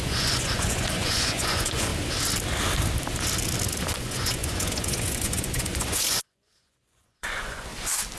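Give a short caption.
Scratching and rustling as a Sharpie marker is drawn around the edge of a paper template on a wooden block, over a steady low rumble.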